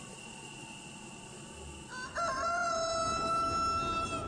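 A rooster crows once: a single long call of about two seconds that begins about two seconds in.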